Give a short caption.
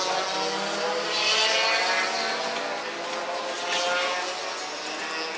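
Several two-stroke Formula TKM kart engines revving, their pitch rising and falling again and again as the karts accelerate and lift off, several engines overlapping.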